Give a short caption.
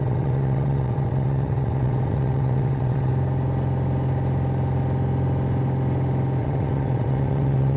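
Piper Arrow's piston engine and propeller running steadily at full takeoff power through the takeoff roll and climb-out, heard inside the cockpit.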